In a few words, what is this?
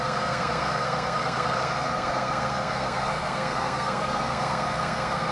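engine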